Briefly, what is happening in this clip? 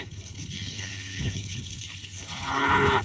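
Salers cattle mooing.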